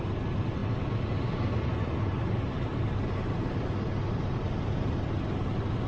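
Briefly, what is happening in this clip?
Steady helicopter cabin noise: the engine and rotor running in level flight, heard from inside the cabin as a continuous deep rumble under a broad rushing noise.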